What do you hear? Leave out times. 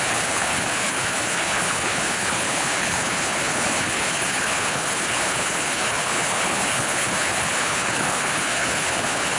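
Murchison Falls on the Victoria Nile: white water churning over rocks in a steady, unbroken rush.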